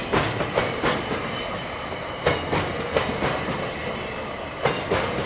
A freight train rolling through Fremantle. The track has sprinklers that spray the tracks. My best guess is this is to minimise screetching as the train goes around this bend, as the buildings opposite are residential.
Fremantle WA, Australia, 27 October 2017, 18:10